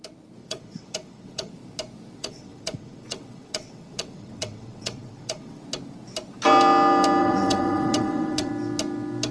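Steady clock-like ticking, a little over two ticks a second, over a low hum. About two-thirds of the way in, a loud ringing chord comes in and slowly fades while the ticking carries on.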